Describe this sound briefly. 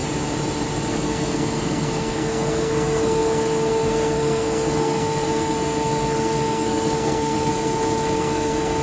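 SCR Comp SCR50M rotary screw air compressor running: a steady machine hum with an even hiss and a humming tone.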